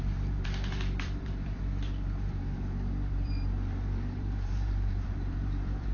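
Electric massage or vibration machine running with a steady low motor hum. A few brief clicks about half a second in.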